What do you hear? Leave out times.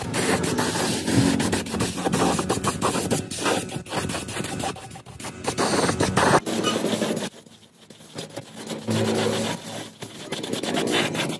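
Gravity-feed air spray gun spraying paint: a grainy hiss that starts and stops several times as the trigger is pulled and released.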